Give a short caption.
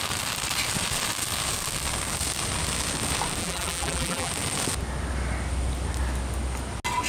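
Oil sizzling and crackling on a hot tawa as potato-stuffed wheat-flour flatbreads shallow-fry.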